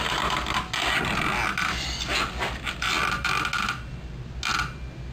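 Handling noises at a mitre saw: a strip of pine knocking and scraping as it is slid into place against the fence, with clicks and creaks from the saw's mechanism as the blade is brought down to the line. A busy run of knocks for about four seconds, then one more a second later.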